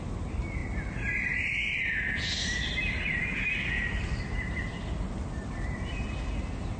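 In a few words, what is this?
bird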